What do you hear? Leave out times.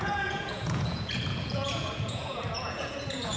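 Live basketball game in a large gym: the ball bouncing on the hardwood court and a few short high sneaker squeaks, over constant indistinct talk from players and the sparse crowd.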